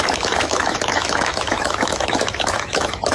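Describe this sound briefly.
Rustling and crackling of a clip-on lapel microphone being handled and fitted onto a shirt, the mic rubbing against cloth.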